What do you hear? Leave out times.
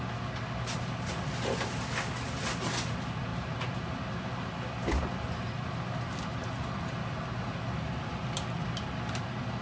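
Steady kitchen hum and hiss.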